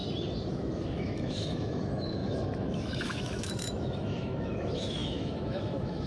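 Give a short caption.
A spinning reel being cranked while a hooked bass is fought on the line, heard as a steady rustling whir with a few sharp clicks.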